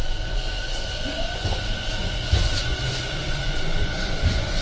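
Tobu 50070-series electric train running, heard from inside the car: a steady low rumble of wheels on rail with a faint steady whine above it.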